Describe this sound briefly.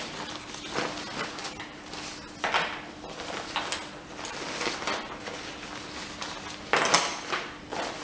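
Rustling and swishing of a waterproof 70D nylon compression sack being handled and spread out by hand on a wooden table, in several short bursts.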